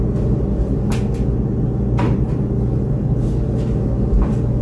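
A few light clicks and knocks at an open side-by-side refrigerator-freezer, the clearest about two seconds in and a dull thump at the end, over a steady low hum.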